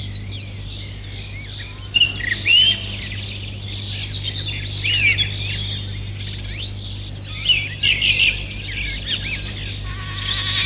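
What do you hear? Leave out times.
Birds chirping and twittering in many quick, rising and falling calls over a faint steady low hum.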